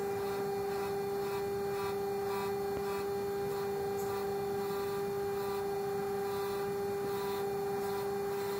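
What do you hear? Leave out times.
Mac Afric electric grinder running at speed with a steady motor hum, and faint scrubbing now and then as a small metal part is held against the spinning wheel to clean off rust.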